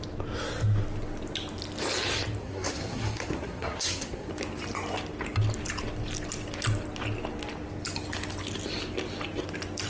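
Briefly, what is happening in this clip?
Fingers mashing and mixing water-soaked rice (panta bhat) with fried hilsa in a plate, close to the microphone: irregular wet squelches, smacks and clicks, with a few louder ones, over a steady low hum.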